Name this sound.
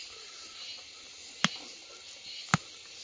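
knock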